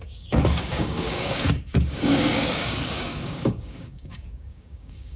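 White plastic storage bin set down on a bookcase shelf with a knock and slid in, a scraping rub about three seconds long with two more knocks as it is pushed into place.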